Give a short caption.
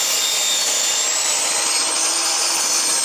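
Table saw running and ripping a thin 1/4-inch strip off a wooden board: a steady cutting noise with a high whine over it.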